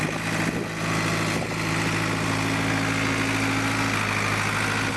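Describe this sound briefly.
1990 Ford 555C backhoe's Ford industrial diesel engine running as the machine drives and maneuvers with its loader bucket.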